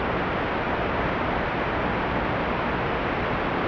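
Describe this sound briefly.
Steady, even hiss of static, with no motor tone or other events in it: the typical audio of an analog FPV video receiver with no microphone signal on the link.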